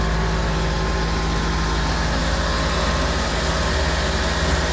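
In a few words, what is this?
truck engine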